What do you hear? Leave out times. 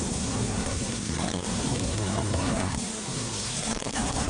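QAV400 quadcopter's electric motors and propellers buzzing close to the microphone, their pitch dipping and rising over and over as the motors speed up and slow down to hold the craft in flight.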